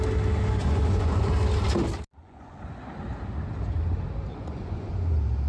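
Rear-loader garbage truck running close by, a steady low engine rumble with a steady whine over it and a sharp click about two seconds in. The sound then cuts out abruptly and returns fainter, with the truck's engine drone growing louder and steady from about five seconds in.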